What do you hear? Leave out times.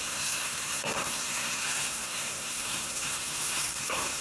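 Lettuce and cherry tomatoes sizzling in a frying pan with mayonnaise as they are stir-fried with a wooden spatula.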